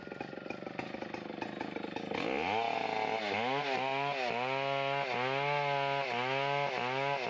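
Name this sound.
chainsaw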